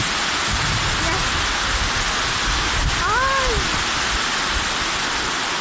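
Waterfall cascading over rocks, a steady rushing hiss. About three seconds in, a person's voice gives one short high call that rises and falls.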